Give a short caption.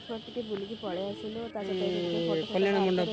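People talking, over a steady high-pitched insect buzz.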